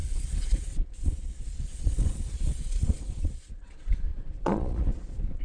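Aerosol brake cleaner spraying onto a trailer wheel hub in long hisses to wash off old grease and debris, with a short break about half a second in; the spraying stops a little under three and a half seconds in.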